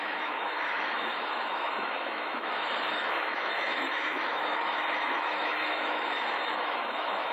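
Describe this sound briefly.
Aircraft engine noise.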